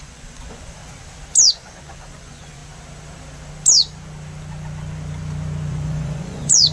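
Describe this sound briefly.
White-eye (pleci) calls.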